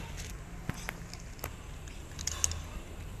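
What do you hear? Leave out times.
Calico cat crunching dry kibble from a plate.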